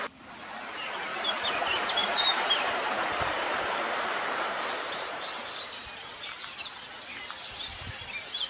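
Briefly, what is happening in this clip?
Outdoor field ambience: a broad rushing noise that swells and fades, with small birds chirping over it.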